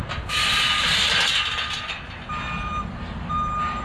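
A vehicle's reversing alarm sounding evenly spaced beeps of one steady high tone, over a constant low traffic rumble, with a burst of hissing noise in the first couple of seconds.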